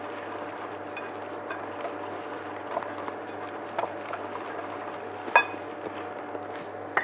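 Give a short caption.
Wire whisk stirring a dry flour-and-sugar mix in a glass bowl: a soft steady swishing through the powder, with a few clinks of the wires against the glass.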